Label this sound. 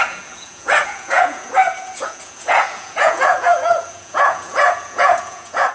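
dog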